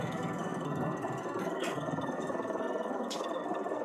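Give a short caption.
Toyota VVT-i car engine idling with the AC compressor running while the system is charged with refrigerant through manifold gauges. A steady high tone runs through it, with a few light ticks.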